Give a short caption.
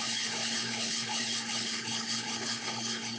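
Wire whisk stirring thick gravy in a cast-iron skillet, a continuous quick scraping of the wires against the iron bottom as the gravy is brought up to the boil. A steady low hum runs underneath.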